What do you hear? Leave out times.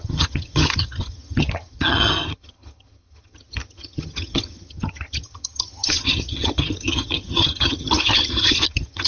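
Close-miked eating sounds: crunching and chewing on battered fried food, with wet slurps of noodle soup taken from a wooden spoon. The sound breaks off abruptly to dead silence several times between spliced clips.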